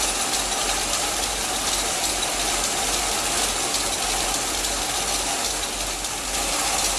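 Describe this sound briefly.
Stork Protecon / Townsend sausage co-extrusion line running.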